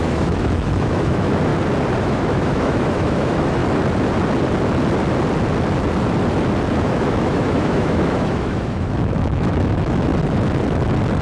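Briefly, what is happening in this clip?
Ultralight trike's propeller engine running steadily in flight, mixed with heavy wind buffeting the microphone.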